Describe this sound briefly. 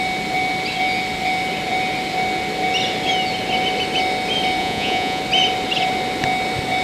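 Japanese level-crossing alarm ringing with a steady, evenly repeating ding while the crossing signals flash, warning of an approaching train.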